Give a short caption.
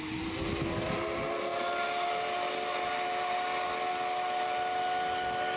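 Steam locomotive letting off a hiss of steam.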